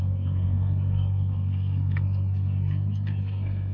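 Vehicle engine idling: a steady low hum, with a few faint clicks over it.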